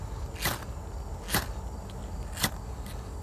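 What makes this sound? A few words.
ferro rod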